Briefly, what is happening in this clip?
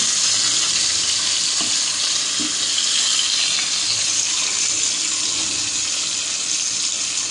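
Hilsa fish steaks sizzling in hot oil in a frying pan.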